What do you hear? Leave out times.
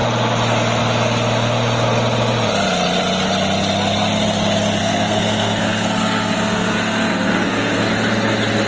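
Heavy diesel engines of logging machinery, a crawler bulldozer and a loaded logging truck, running steadily.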